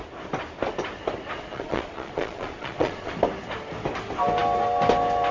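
Train wheels clicking over rail joints at about three clicks a second as the train rolls along. About four and a half seconds in, a steady multi-note train whistle sounds over the clicking.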